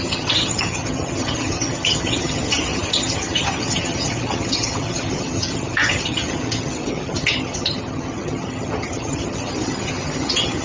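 A puri deep-frying in hot refined oil: a steady sizzle of bubbling oil with scattered small pops and crackles, one sharper pop a little past halfway. A low steady hum runs underneath.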